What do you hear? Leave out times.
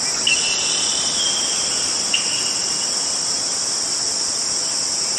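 A steady, high-pitched insect chorus over the even rushing hiss of a stream.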